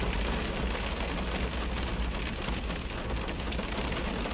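Heavy rain falling on a car's roof and windows, heard from inside the cabin: a steady, dense patter with a low rumble underneath.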